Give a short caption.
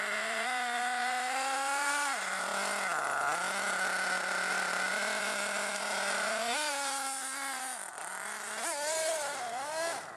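Nitro Star F4.6 two-stroke nitro engine of an HPI Nitro Trophy 4.6 RC truggy running at high revs.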